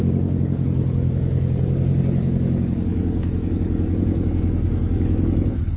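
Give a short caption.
Honda F-series four-cylinder engine idling with one dead cylinder.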